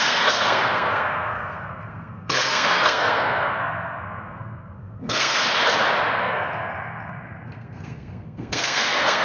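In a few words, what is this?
gunshot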